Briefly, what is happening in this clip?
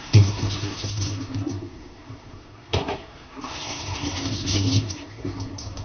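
Kitchen tap running into a steel sink while a bunch of fresh parsley is rinsed under it. The water runs in two spells with splashing, and there are a few knocks against the sink.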